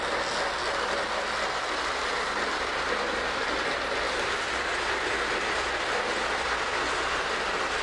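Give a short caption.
Lionel O-gauge toy steam locomotive and its cars running along three-rail track: a steady, even running noise of wheels on the rails and the engine's motor.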